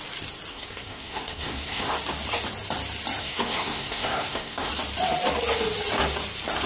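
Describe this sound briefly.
Hot oil crackling and spitting in a kadai as mustard seeds and dal are tempered.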